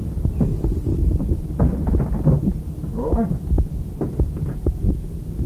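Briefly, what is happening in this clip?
Irregular low rumbling and thumping of a microphone being handled on a tape recording, over a steady electrical hum, beginning with a sharp click.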